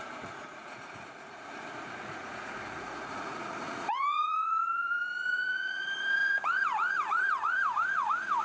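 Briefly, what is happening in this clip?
Fire truck engines running and growing steadily louder as the trucks pull out.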